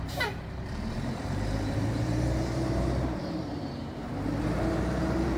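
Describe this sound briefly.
Mack refuse truck's diesel engine running and revving up and down several times.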